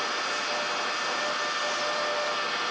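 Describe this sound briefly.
Cessna 208 Caravan's PT6A turboprop engine and propeller heard from inside the cockpit at taxi: a steady rushing drone.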